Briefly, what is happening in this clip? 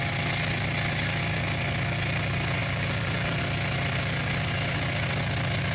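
Class 68 diesel-electric locomotive's Caterpillar V16 diesel engine idling steadily, a loud, even hum with no change in speed.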